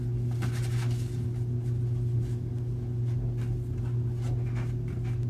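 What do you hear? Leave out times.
Sheets of paper being handled and unfolded, rustling lightly.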